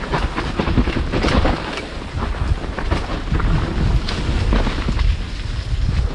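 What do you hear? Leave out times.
Wind rumbling on a GoPro Hero 9 action camera's microphone during a fast downhill mountain-bike ride on a dirt trail, with the bike rattling and knocking over the rough ground. The rumble swells and dips as the speed changes.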